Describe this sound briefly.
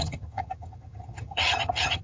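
Hands fitting the 13 mm bolts to a brake caliper: irregular light metallic clicks and scrapes.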